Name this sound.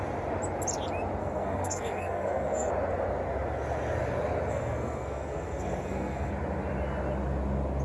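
vehicle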